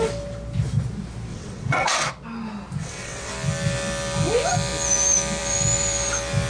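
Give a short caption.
Electric dog grooming clippers buzzing steadily as they cut through the dog's matted coat.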